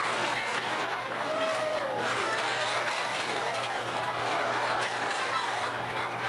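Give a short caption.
Audience applauding steadily, a dense crackle of many hands clapping.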